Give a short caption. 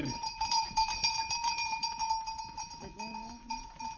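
Livestock bells clanging steadily, with sheep bleating a few times.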